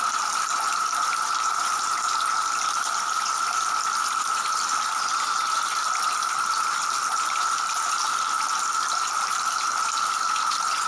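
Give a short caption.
Two-tier garden fountain running, with water spilling from the upper bowl and splashing steadily into the basin below.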